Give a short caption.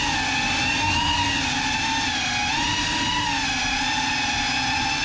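GEPRC CineLog35 cinewhoop's four brushless motors and ducted propellers whining, the pitch wavering up and down with throttle changes, heard close through the GoPro mounted on the drone.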